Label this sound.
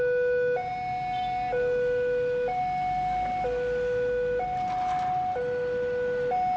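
level crossing alarm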